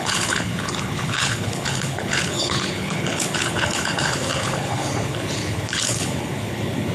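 A small dog chewing crunchy food, with irregular crunches every second or two.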